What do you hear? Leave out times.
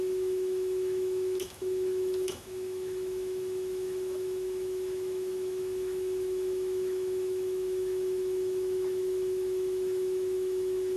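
Technics RS-B100 cassette deck's built-in test oscillator putting out a steady 400 Hz calibration tone, used for setting record level and bias.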